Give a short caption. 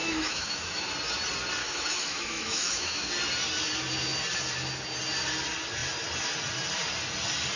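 Corded circular saw cutting through an OSB subfloor, running steadily under load.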